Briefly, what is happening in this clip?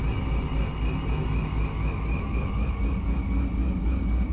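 Supercharged 6.2-litre LS3 V8 of a 2012 Corvette Grand Sport idling steadily while it warms up after a cold start in freezing weather.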